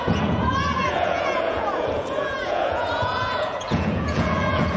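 Handball court sounds: the ball bouncing on the hall floor, players' shoes squeaking and voices calling out. It opens with the loud tail of a transition swoosh.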